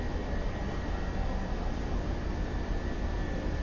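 A steady low mechanical rumble with a thin, constant high whine running through it, unbroken throughout.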